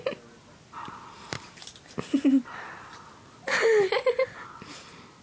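A few short vocal sounds without words, the loudest about four seconds in.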